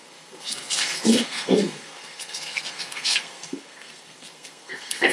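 Thin Bible pages rustling as they are leafed through, in irregular spells. Coughing begins just at the end.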